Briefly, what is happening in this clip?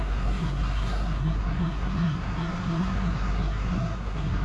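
Steady low drone of the fishing boat's onboard engine machinery, running without change, with a constant hum and a couple of steady higher tones over it.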